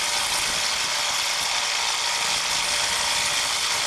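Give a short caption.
Band saw ripping lengthwise through a solid-wood beam: a steady, mostly high-pitched cutting noise that runs without a break.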